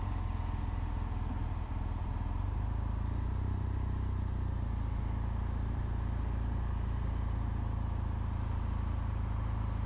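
BMW R1200GS Adventure's flat-twin boxer engine running steadily, a constant low hum with no revving or gear changes.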